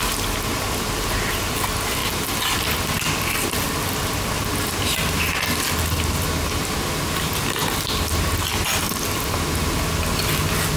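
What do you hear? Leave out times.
Kitchen knife slicing raw pheasant meat off the carcass on a wooden cutting board: irregular sharp taps and clicks of the blade against the board, a few at a time with pauses between.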